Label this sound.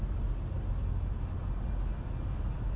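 truck engine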